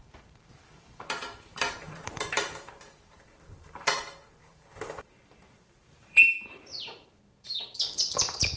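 Harris's hawk flapping its wings with a feathery rustle as it hops between stool and glove, then giving a rapid run of high-pitched squealing calls near the end, with a dull thump in among them.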